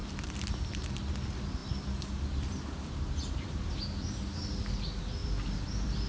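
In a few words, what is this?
bird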